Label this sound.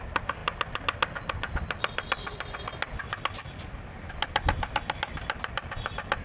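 hammer and chisel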